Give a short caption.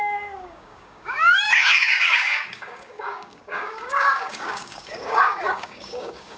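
Two cats fighting. First one long, steady warning yowl that sags in pitch as it ends.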